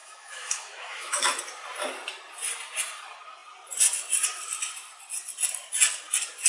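Gritty potting mix of small granite grit (masa) scratching and crunching as gloved fingers and a wooden chopstick work it in around a potted succulent. Faint rustling at first, then a run of quick scratchy strokes from about halfway through.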